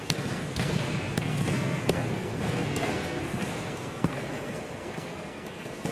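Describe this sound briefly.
Aikido practice on mats: many pairs pinning and throwing, with scattered thuds and slaps of bodies and hands on the mats over a continuous murmur of voices in a large gym hall.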